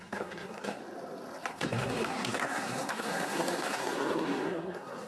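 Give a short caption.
Skateboard wheels rolling over rough, cracked asphalt, a steady gritty rumble, with a few sharp clacks of boards hitting the ground.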